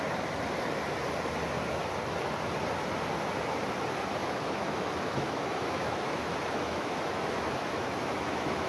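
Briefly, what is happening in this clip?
Steady rushing of a muddy river in full flood.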